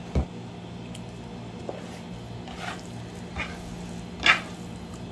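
Raw diced pollack being tossed by hand on a wooden cutting board: a soft thud of hand on board early on, then a few short wet squishes and taps, the loudest near the end, over a low steady hum.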